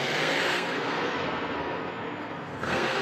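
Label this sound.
monster truck engine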